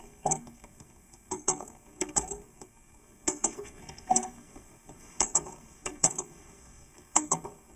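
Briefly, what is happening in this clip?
Hipps toggle pendulum rig ticking as the pendulum swings.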